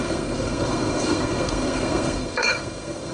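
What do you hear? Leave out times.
A silicone basting brush spreading oil in glass containers, its handle and the containers clicking and tapping against the glass at irregular moments.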